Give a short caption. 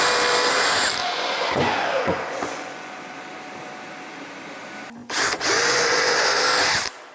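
DeWalt cordless drill boring pocket holes through a Kreg jig into LP SmartSide composite trim board.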